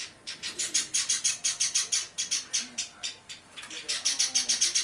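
Java sparrow chick calling: a quick series of short, high chirps, about six a second, in two long runs with a short break about three seconds in.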